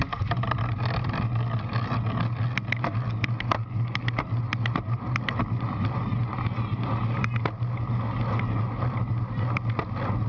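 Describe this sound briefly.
Rush of wind, tyre and drivetrain noise picked up by a camera mounted on a cyclocross bike racing at speed over wet tarmac, with a strong steady low hum and scattered knocks from bumps.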